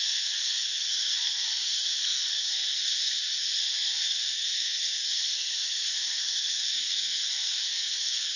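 Steady, unbroken chorus of insects in the forest canopy, a high shrill buzz.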